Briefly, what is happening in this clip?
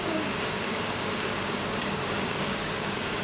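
A metal spatula scrapes a few times on a cast-iron griddle.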